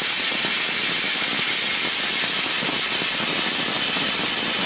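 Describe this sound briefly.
OMAX A-Jet abrasive waterjet cutting head cutting through a metal plate: a steady, high-pitched hiss of the high-pressure jet.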